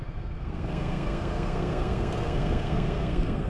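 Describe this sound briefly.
Yamaha Tricity 300 scooter's single-cylinder engine running under way, with a low rumble.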